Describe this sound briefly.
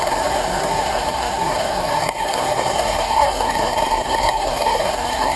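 Model helicopter motor and main rotor running steadily at close range.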